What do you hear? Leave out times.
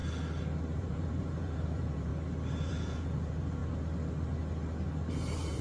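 A steady low hum throughout, with three short hissy rustles.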